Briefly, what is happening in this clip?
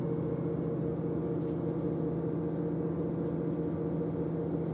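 Ride noise inside a KiHa 40 diesel railcar at about 38 km/h: the diesel engine's steady drone over the rumble of wheels on rail.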